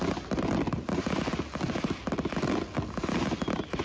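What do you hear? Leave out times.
Grand-finale fireworks barrage: a rapid, continuous string of bangs and crackling shell bursts.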